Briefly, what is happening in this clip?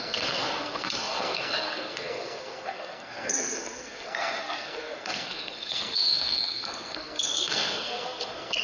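Futsal play in a gymnasium: indoor shoes squeaking on the wooden floor in many short, high chirps, and the ball being kicked with sharp knocks.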